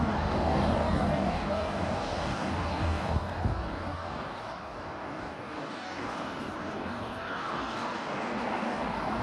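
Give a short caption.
Motor traffic passing on a busy multi-lane road, heard from a moving bicycle.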